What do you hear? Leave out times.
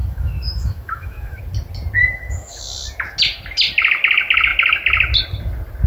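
Nightingale singing in separate phrases of rapid repeated notes, fast trills and harsh rattles, with short pauses between them.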